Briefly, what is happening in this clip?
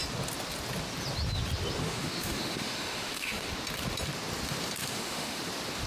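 Wood fire crackling inside a clay oven, with scattered sharp pops.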